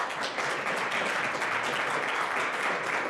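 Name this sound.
applause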